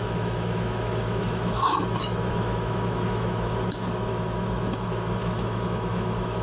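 Metal spoon clinking against a ceramic bowl: a brief clattering scrape about one and a half seconds in and one sharp, ringing clink about three and a half seconds in, over a steady low room hum.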